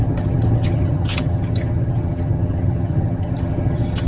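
Crab shell cracking and snapping as a sauce-coated crab cluster is broken apart by hand, with scattered sharp cracks and wet squishing; the loudest crack comes about a second in.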